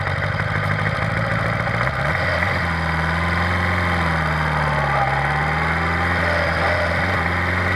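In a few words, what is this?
motorcycle engine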